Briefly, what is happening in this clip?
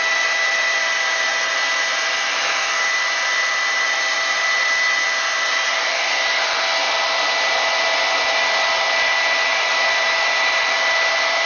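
Handheld hair dryer blowing steadily at close range: a constant rush of air with a steady high whine from its motor.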